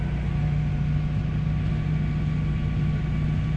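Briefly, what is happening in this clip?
Steady drone of a diesel engine heard from inside the cab of a harvest machine.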